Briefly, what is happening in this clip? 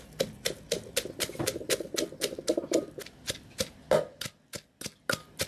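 Wooden pestle pounding fresh chillies, garlic, shallots and lemongrass in a mortar.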